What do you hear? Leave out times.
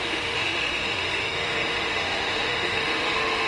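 Keda 56-63 195Kv brushless outrunner motor driving a propeller through exposed gears, running steadily at 25 volts with a high whine. It is braked by a cloth held against its spinning bell.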